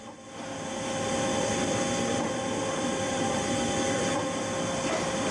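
Haas SL-10T CNC turning center running with a steady mechanical whir and hum. It builds up over about the first second, then holds level.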